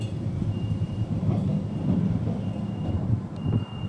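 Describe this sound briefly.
Restored Melbourne tram No. 103 running along its track.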